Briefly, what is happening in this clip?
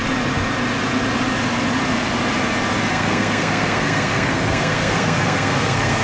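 Case IH 400 tracked tractor pulling a reversible plough under load: the engine runs steadily.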